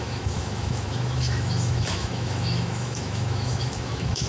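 Metal fork clinking against a plate while mixing and twirling saucy noodles, with a sharp click about two seconds in and a louder one near the end, over a low steady hum in the middle.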